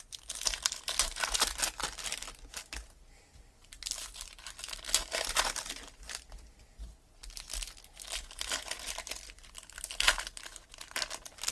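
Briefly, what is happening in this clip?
Foil baseball card pack wrappers crinkling and tearing open by hand.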